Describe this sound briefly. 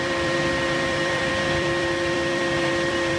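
Machinery running steadily: an even, loud hum with several constant whining tones over it, unchanging throughout.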